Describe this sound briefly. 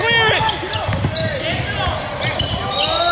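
Basketball game on a hardwood gym court: a ball bouncing and sneakers squeaking on the floor.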